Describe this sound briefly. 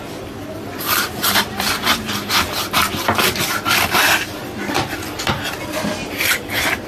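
A long knife chopping and scraping through a reef cod on a wooden cutting board.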